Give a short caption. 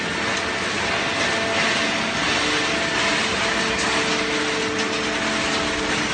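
Automatic horizontal hydraulic baler running: a steady, loud machine noise from its hydraulic power unit and press.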